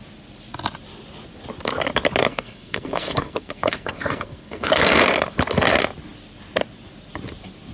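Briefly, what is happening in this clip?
Fingers scratching, rubbing and tapping on a cardboard fidget board and the toys stuck to it: irregular crunchy scrapes.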